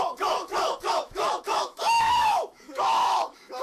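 Several voices chanting one short word over and over, about four times a second, then breaking into three longer drawn-out yells.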